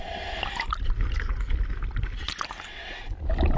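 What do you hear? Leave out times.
Scuba diver breathing underwater through an EXO-26 full-face mask.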